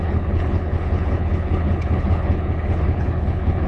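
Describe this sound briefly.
Diesel locomotive idling close by: a steady low engine drone with an even hum of overtones.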